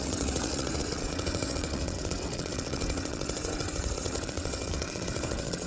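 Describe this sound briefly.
Small gasoline engine of a motor-driven sprayer pump running steadily at a constant speed.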